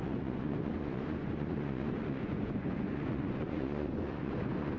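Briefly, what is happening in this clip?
Car cruising at freeway speed: a steady rush of tyre and road noise with some wind, even and unchanging throughout.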